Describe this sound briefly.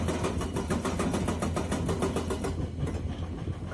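Komatsu JTHB210 hydraulic breaker on a Komatsu PC210 excavator hammering rock in a rapid, steady rattle of blows over the running diesel engine.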